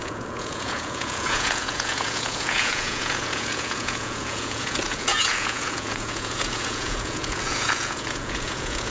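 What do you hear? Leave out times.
Rice paper, egg and bean sprouts sizzling steadily as they fry in a stainless steel pan over a gas camping burner. Now and then a metal spatula scrapes and knocks against the pan as it is worked under the wrap to flip it.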